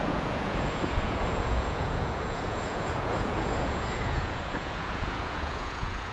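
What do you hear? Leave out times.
Wind rumbling on the microphone over a steady outdoor rush of noise.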